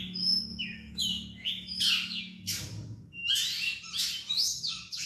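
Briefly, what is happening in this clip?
Caged songbirds, a cendet (long-tailed shrike) among them, singing and chirping in rapid, varied, nearly unbroken phrases. The birds are set near one another to provoke competitive singing ('ngetrek'), the usual way of training a contest bird's fighting spirit.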